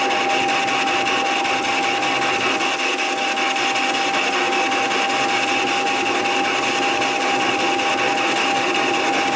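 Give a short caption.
Metal lathe running steadily under a roughing cut on a cast iron engine column, a constant motor and gear whine over the hiss of the cut.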